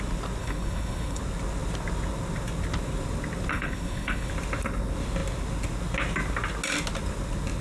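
A thin metal screwdriver prying at the plastic shell of a Canon PowerShot SX100 IS compact camera, making faint clicks and scrapes. There are a few light clicks around three and a half seconds in and a louder cluster of clicks about six and a half seconds in.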